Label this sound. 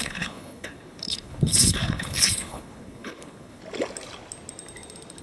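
fish splashing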